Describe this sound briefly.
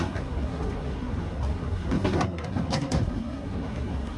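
Steady drone of a shirasu fishing boat's engine and machinery.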